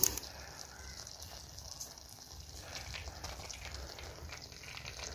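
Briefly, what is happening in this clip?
Water running and dripping from the plastic tap of a homemade wood-fired oil-tin water heater, splashing onto the ground.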